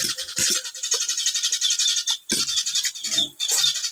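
A metal fork scraping and clicking against a ceramic plate as spaghetti is twirled, with a few sharp clicks near the start, one midway and one near the end.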